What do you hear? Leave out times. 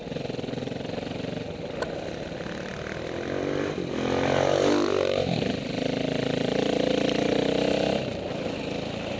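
KTM 450 dirt bike's single-cylinder four-stroke engine revving up and down with the throttle on a trail. Short bursts come first.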